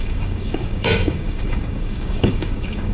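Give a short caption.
Close-miked eating sounds: chewing and biting, with small clicks of fingers and food against plates.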